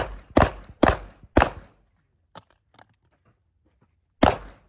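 Rapid pistol fire from a 9mm CZ Shadow 2 with a red-dot optic, in a USPSA Carry Optics stage: five sharp shots about half a second apart, then a pause of nearly three seconds with two faint clicks, then one more shot near the end.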